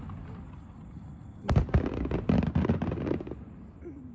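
Aerial fireworks shells bursting: one bang at the start, then a rapid run of bangs from about two seconds in that dies away near the end.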